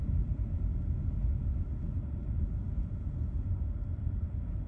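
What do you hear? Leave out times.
Steady low rumble of a car driving, road and tyre noise heard from inside the cabin.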